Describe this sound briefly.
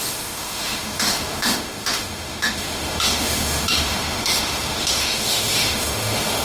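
Metal spatula scraping and knocking against a stainless steel wok in irregular sharp strikes, over a steady sizzle of bamboo shoots and minced pork stir-frying.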